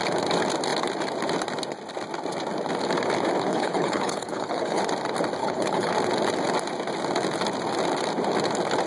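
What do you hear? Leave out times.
Heavy storm rain beating down on the glass and surroundings, a dense steady hiss.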